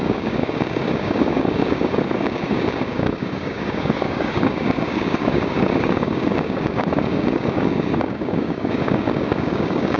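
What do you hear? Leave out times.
KTM 990 SMT's V-twin engine running under way, mixed with wind rushing over the microphone.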